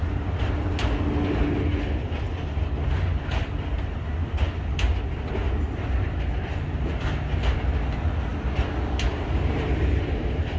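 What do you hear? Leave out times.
A narrow-gauge passenger train rolling slowly past, pushed by a diesel locomotive at the rear: a steady low engine rumble and hum, with sharp irregular clicks and clanks from the wheels on the track.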